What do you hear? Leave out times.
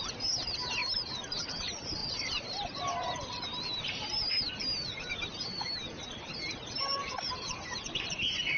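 Many small birds chirping and twittering together in a dense, continuous chorus of short, high calls.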